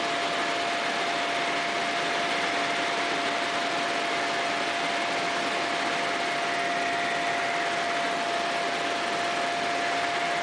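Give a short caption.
Sikorsky S-61N helicopter heard from inside the cockpit in flight: the steady noise of its twin turboshaft engines and main rotor, with a constant whine running through it.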